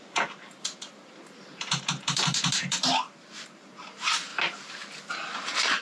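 Hand tools and parts being handled while draining engine oil: scattered sharp clicks and taps, with a quick run of about a dozen clicks about one and a half seconds in.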